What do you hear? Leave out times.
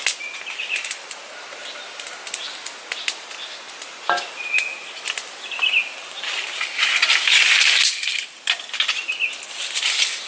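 Sparse sharp crackles and clicks from a small wood fire and the dry twigs and leaf litter around it.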